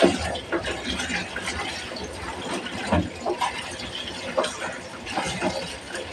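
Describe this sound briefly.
Kangkong (water spinach) being washed by hand in a plastic basin of water: irregular sloshing and splashing, with a few sharper knocks.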